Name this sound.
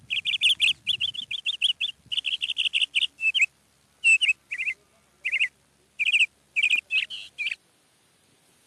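bird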